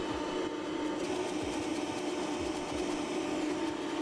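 Electric stand mixer running steadily with an even motor hum, whipping egg whites.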